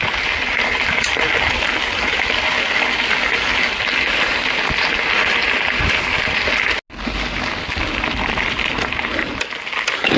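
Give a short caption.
Mountain bike tyres rolling over a loose dirt and gravel trail: a steady crunching hiss dotted with the clicks of small stones, with low gusts of wind on the microphone now and then.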